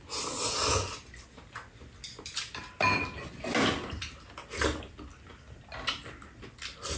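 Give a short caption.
Eating noises at a meal of japchae noodles.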